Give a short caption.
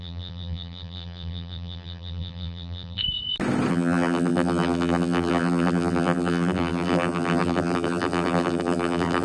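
Motor of a DIY mini tractor running steadily with a dense, engine-like mechanical drone.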